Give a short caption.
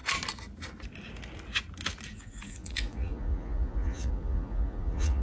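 Chisel-bladed hobby knife cutting into a plastic model-kit body.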